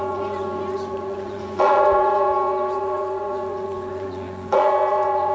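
A single large bell tolling slowly, struck twice about three seconds apart at the same pitch, each stroke ringing on and fading away; the ring of the stroke before is still dying out at the start.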